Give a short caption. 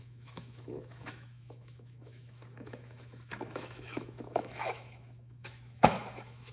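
A cardboard product box and its packaging being opened and handled.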